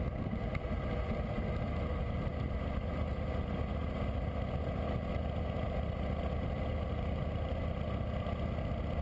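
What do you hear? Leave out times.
Harley-Davidson V-twin motorcycle engine running steadily at cruising speed, with wind rushing over the camera.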